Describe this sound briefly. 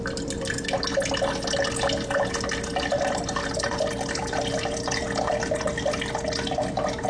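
Vinegar poured from a bottle into a glass.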